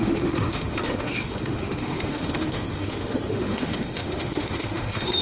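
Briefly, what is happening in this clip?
A flock of domestic pigeons cooing steadily, with scattered wing flaps and clatters as birds take off and land around the loft.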